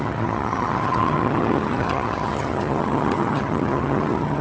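Steady low hum of a vehicle engine running nearby, over even outdoor background noise.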